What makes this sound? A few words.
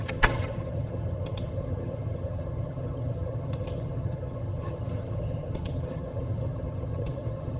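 computer mouse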